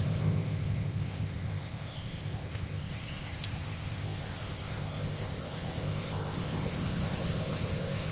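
Steady low outdoor rumble, growing slightly louder toward the end, with a faint high buzz above it.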